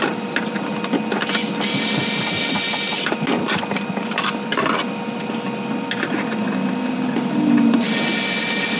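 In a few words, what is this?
electric screwdriver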